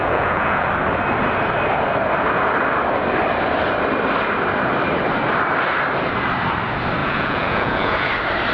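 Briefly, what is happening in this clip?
Airbus A320-211 airliner's CFM56 jet engines running steadily as it rolls out along the runway after landing.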